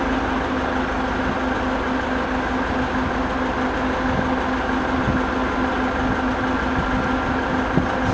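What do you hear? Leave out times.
Steady engine hum, like a diesel engine running at idle, with a constant low drone that does not change.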